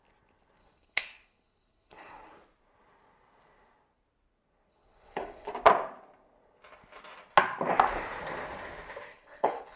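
Small tools and knife parts being handled on a workbench: a sharp click about half a second in, then several hard knocks and a stretch of scraping and rummaging.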